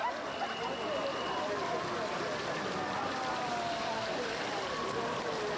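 Swimmers splashing as they race backstroke, a steady wash of water noise, with spectators' indistinct shouts and calls over it.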